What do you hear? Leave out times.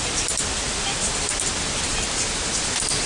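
Computer mouse clicking several times, mostly in quick press-and-release pairs, over a steady faint hiss.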